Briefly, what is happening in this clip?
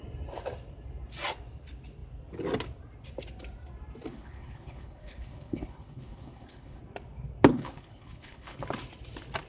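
Dry sand-cement chunks crushed and crumbled by hand in a plastic bucket: gritty crunching and crackling, with sharp cracks as blocks snap.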